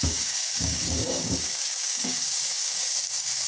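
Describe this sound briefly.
Chopped tomatoes, onions and bell peppers sizzling steadily as they fry in a nonstick frying pan, while a spatula stirs them, scraping and tapping against the pan in scattered short knocks.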